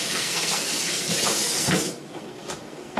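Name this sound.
water tap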